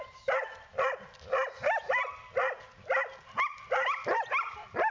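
Rough collies barking rapidly and continuously, about three high-pitched barks a second.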